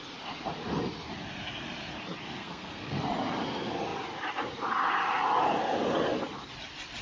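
Pressure washer running, its spray rinsing mud off a Jeep's panels; the hiss swells and fades as the jet moves, loudest a little past halfway.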